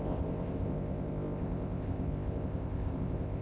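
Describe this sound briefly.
Aprilia RSV4 RF's V4 engine running with wind rushing past while riding.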